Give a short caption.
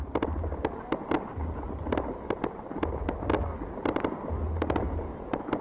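Fireworks going off.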